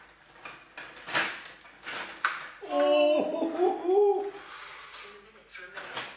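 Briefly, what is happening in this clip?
Stiga table hockey game in play: sharp plastic clacks and rattles in irregular flurries as the rod-mounted players are spun and slid and the puck knocks against players and boards.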